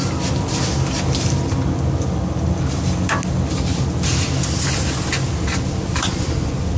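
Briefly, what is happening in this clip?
Light scrapes, taps and rustles of moulding sand being brushed, sieved and pressed by hand into a metal casting flask, over a steady low hum.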